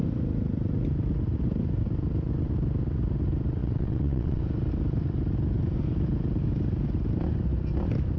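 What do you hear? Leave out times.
Dirt bike engine running steadily at low revs close to the microphone, with other enduro motorcycles running nearby.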